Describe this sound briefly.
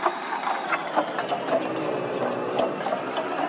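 Long metal spatula scraping and stirring semolina in a large iron wok, a rapid, uneven run of scrapes and clicks against the pan.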